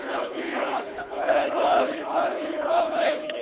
Athens. Protesters in front of the parliament. 05.05.2010 - PAME
5 May, 13:25